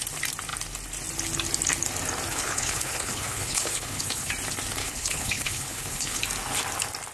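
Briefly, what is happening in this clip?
Slices of bread soaked in egg and milk sizzling and crackling in hot oil in a frying pan, a steady sputter with many small pops.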